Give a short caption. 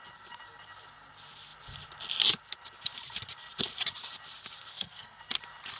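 Hands opening a cardboard knife box on a plastic courier mailer: cardboard flaps scraping and crinkly plastic crackling, with scattered small clicks.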